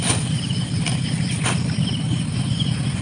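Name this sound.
sickle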